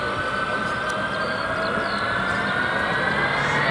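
Boeing C-17 Globemaster III's four Pratt & Whitney F117 turbofans spooling up for takeoff: a whine of several tones slowly rising in pitch over a low rumble, getting steadily louder.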